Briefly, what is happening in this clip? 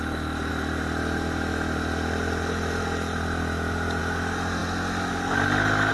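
ATV (quad) engine running steadily at low speed on the trail.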